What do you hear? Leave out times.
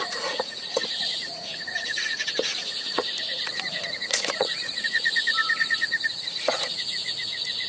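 A large knife cuts through zucchini and eggplant and knocks on a wooden cutting board.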